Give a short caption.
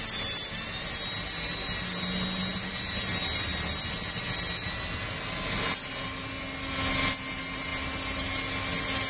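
A small electric rotary tool grinding into a metal wire loop with a high, hissing whine that comes and goes in stretches.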